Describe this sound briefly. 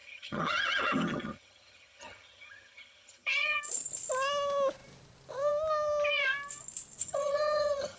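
A run of farm animal calls.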